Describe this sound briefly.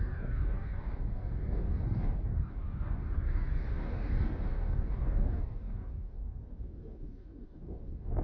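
Airflow buffeting the microphone of a paraglider pilot's camera in flight.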